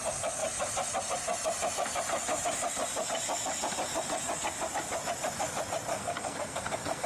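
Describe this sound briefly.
A 15-inch-gauge steam locomotive working a train as it approaches and passes: a steady rhythm of exhaust beats over steam hiss, growing louder as it comes close.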